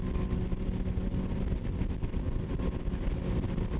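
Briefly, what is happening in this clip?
Suzuki sport bike's four-cylinder engine running at steady cruising revs at highway speed, under heavy wind rush on the camera microphone.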